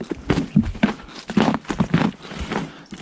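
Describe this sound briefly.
Boots crunching step after step in a thin layer of fresh snow on a wooden plank boardwalk, at a steady walking pace.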